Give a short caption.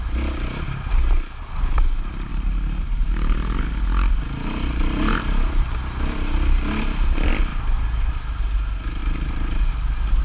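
Dirt bike engine revving up and down as it is ridden along a bumpy trail, with heavy wind rumble on the bike-mounted microphone and scattered knocks and clatter over bumps.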